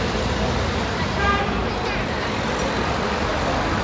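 Street ambience: steady traffic noise from cars on a city road, with faint voices about one and a half seconds in.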